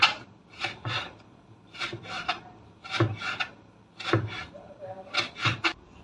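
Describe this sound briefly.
Chef's knife slicing peeled ginger into thin strips on a bamboo cutting board.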